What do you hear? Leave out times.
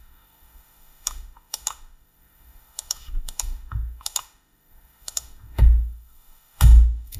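Typing on a computer keyboard: scattered key clicks.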